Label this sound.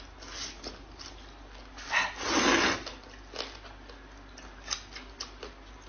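noodle slurping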